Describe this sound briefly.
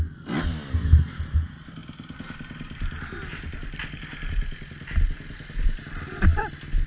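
Motocross dirt bike engine.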